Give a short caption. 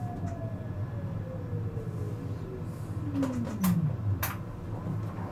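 Siemens Avenio tram braking to a stop.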